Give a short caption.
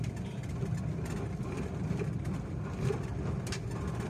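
Suzuki DA17V kei van driving on a gravel road, heard from inside the cab: a steady low engine and road rumble, with scattered small clicks and rattles.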